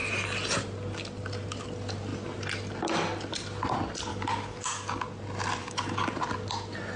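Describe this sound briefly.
Close-up eating sounds: wet chewing of lobster meat, and the crackle and snap of a cooked lobster's shell being pulled apart by hand, with sharp clicks scattered throughout.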